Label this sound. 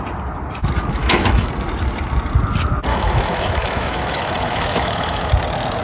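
motorcycle trailer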